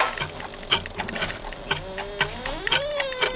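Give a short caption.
Foley of a clock-filled workshop with an automatic can-opening machine.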